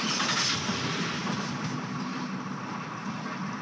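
Car engine running with a steady low hum, with a few brief rustles or clicks in the first second.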